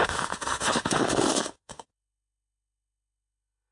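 Close, crackly rustling and crinkling handling noise for nearly two seconds, then the sound cuts off to complete silence.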